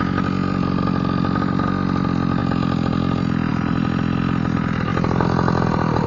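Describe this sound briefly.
The gas engine of a Primal RC 1/5-scale Raminator monster truck, a stock engine fitted with a Bartolone exhaust, idling steadily while the truck sits parked.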